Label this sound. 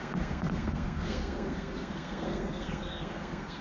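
birds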